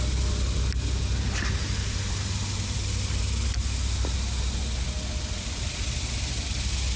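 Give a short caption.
Steady low hum under a constant hiss.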